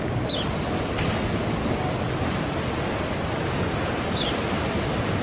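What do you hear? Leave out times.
Steady rush of ocean surf.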